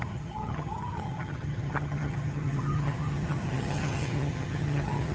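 A few brief bird calls, short chirping phrases repeated several times, over a low steady rumble that grows a little louder toward the end. There are a few faint clicks.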